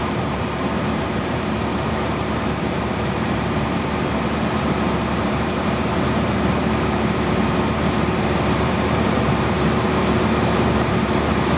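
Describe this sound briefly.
Steady drone of a Cessna light aircraft's piston engine and propeller in level cruise flight, with a constant rush of airflow.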